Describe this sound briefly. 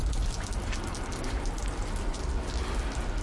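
Water dripping and pattering onto wet pavement, many small irregular drips, over a steady low rumble.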